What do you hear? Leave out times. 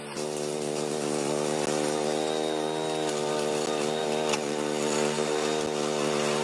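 Small gasoline engine of a piece of lawn equipment running steadily at high speed, its pitch holding nearly constant with only slight swells in loudness.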